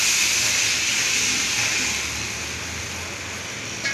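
Tamarind water poured from a steel pot into a hot kadai of fried tomato masala: a steady splashing hiss that dies away about halfway through as the pour ends.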